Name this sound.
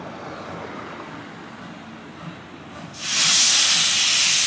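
steam locomotive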